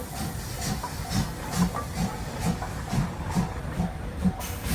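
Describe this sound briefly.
C58 steam locomotive chuffing with rhythmic exhaust beats.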